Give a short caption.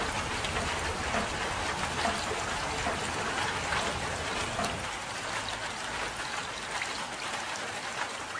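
Gentle rain falling steadily, with a trickle of running water.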